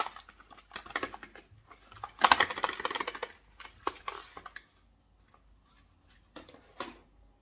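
Cardboard advent-calendar door and packaging being opened and handled by hand: a run of small clicks and taps, with a denser rustling stretch about two and a half seconds in and a few last taps near the end.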